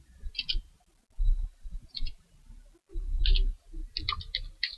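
Computer keyboard keystrokes: a few scattered key taps, then a quicker run of about six near the end, with a faint low rumble under some of them.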